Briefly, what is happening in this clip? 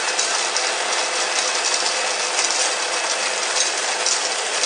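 The SMEG EGF03's built-in coffee grinder grinding espresso beans into a metal dosing cup.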